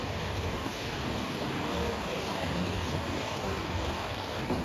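O gauge model passenger cars rolling past on three-rail track: a steady running noise of metal wheels on rail.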